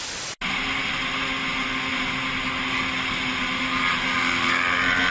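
A burst of TV-static hiss lasting under a second that cuts off sharply, then the steady engine hum and road noise of a vehicle driving along a paved road.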